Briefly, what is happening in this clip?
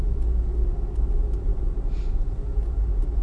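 Steady low rumble of an Amtrak Empire Builder passenger car riding the rails, heard from inside the car while under way.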